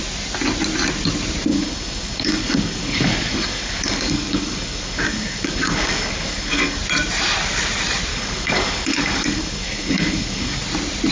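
Open-end spanner clicking against the nuts and steel plates of a homemade chisel-holding jig as its clamping bolts are tightened: faint, irregular metal ticks, roughly one or two a second.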